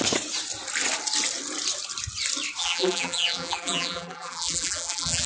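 Small birds chirping in quick, short calls, with hens clucking, over a faint hiss.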